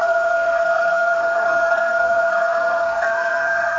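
Yaesu FT-847 transceiver's loudspeaker playing PSK digital-mode signals: steady tones over band hiss, with another signal starting at a slightly higher pitch about three seconds in.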